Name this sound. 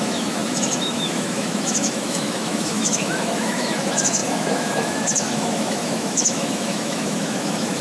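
bird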